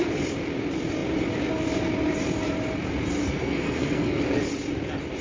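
BOXN freight wagons of a long goods train running past at high speed: a steady noise of steel wheels rolling on the rails.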